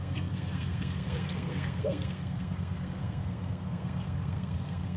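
A steady low hum, with faint splashes and trickles of water poured from a metal basin in the first couple of seconds.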